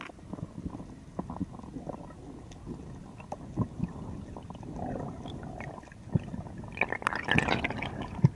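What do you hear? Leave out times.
Underwater water noise: a low rumble of moving water with gurgling, scattered small clicks and a few louder gurgling bursts.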